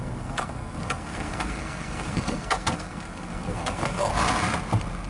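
A car's turn-signal indicator ticking in the cabin, about twice a second at first, over the low rumble of the car driving.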